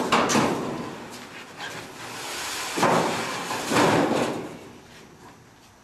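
Sheet-metal body parts of a 1965 Chevy C-10 being slid and set down on a wooden trailer deck: three sudden bangs with scraping, one just after the start and two close together about three and four seconds in.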